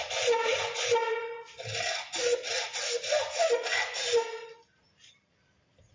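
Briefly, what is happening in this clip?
Hand saw cutting PVC pipe.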